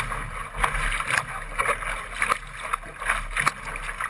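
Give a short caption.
Water rushing and splashing along the bow of a Laser sailing dinghy as its hull drives through choppy water, with spray slapping the deck close to the microphone.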